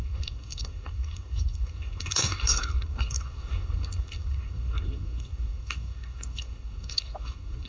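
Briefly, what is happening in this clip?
Close-up chewing of a mouthful of instant noodles, with faint wet mouth clicks.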